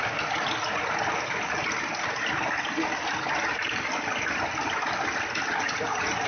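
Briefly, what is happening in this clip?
Heavy rain on a tin roof, with runoff pouring off the roof edge in a steady stream.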